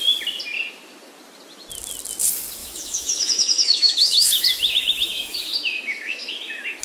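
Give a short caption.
Small birds chirping and twittering throughout, with several bursts of hissing as dry sand is poured from a metal bowl.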